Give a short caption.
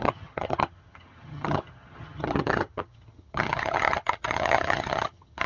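Hand plane shaving the edge of a wooden box side: a run of short scraping strokes.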